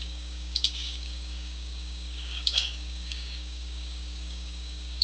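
Light clicks of a computer mouse, three quick pairs a couple of seconds apart, placing sketch rectangles in CAD software, over a steady low electrical hum.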